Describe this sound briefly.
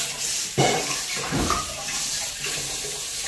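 Kitchen tap running steadily into a steel sink while pots and dishes are washed.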